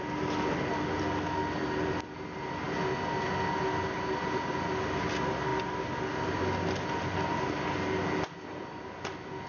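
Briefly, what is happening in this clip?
Detachable three-seat chairlift in motion: the haul rope and chair clattering over tower sheaves.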